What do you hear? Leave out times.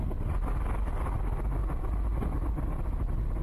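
Steady low rumble of a car driving at speed, engine and tyre noise heard from inside the cabin through a dashcam microphone.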